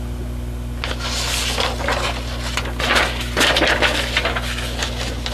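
A rolled paper printout rustling and crinkling as it is picked up and handled, in quick irregular crackles starting about a second in.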